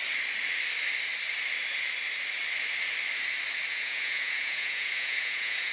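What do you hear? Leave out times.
Hair dryer blowing hot air steadily onto a car's front badge to soften the glue beneath it.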